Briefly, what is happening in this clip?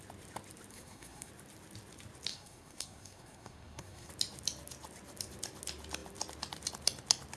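Hands rubbing a sticky styling cream into hair close to the microphone.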